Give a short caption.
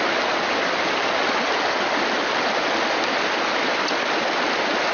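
Shallow rocky stream running over small rapids: a steady rush of water.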